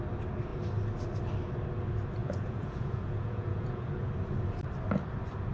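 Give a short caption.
Steady low background rumble, with a few faint clicks and knocks of PVC pipe pieces being handled on a wooden workbench.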